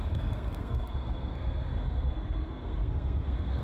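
Low, steady rumble of a distant approaching CSX freight train led by an ES44AH diesel locomotive, mixed with wind buffeting the microphone.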